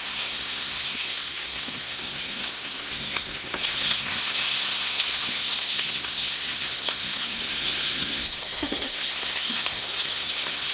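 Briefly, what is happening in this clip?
Pieces of raw fish sizzling and spattering in hot oil in a steel frying pan as they are laid in one by one. The sizzle is a steady high hiss that swells and fades several times.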